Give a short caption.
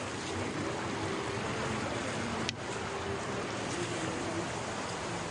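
Shallow stream running over rocks: a steady rushing hiss of water.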